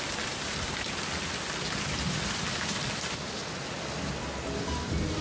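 Steady rain hissing with a low rumble of thunder underneath.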